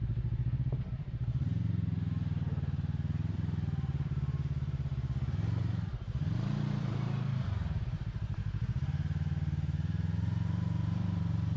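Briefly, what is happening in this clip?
Kawasaki Teryx KRX 1000's parallel-twin engine working at low speed as the side-by-side crawls up rock ledges, its revs rising and dropping back again and again in uneven surges.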